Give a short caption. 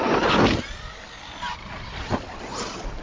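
Electric RC basher truck's brushless motor whining in short bursts, its pitch sweeping up and down with the throttle.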